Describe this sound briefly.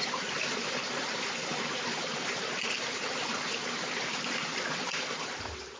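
Steady running water of a small forest stream, with scattered sharp taps of a knife working bamboo.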